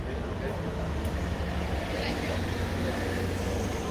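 Road traffic running steadily on the city road alongside, a constant engine and tyre rumble from passing cars and buses.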